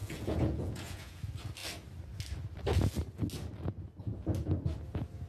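Scattered knocks, bumps and rustles of handling as pinstripe tape is pressed and smoothed onto a truck fender by hand. The loudest knock comes about three seconds in.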